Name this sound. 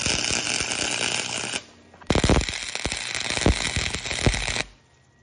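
welder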